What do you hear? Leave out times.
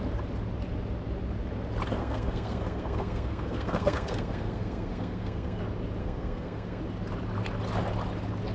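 Riverbank ambience: a steady low hum under water and wind noise, with a few faint knocks.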